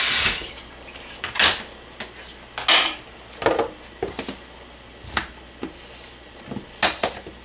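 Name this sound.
container lid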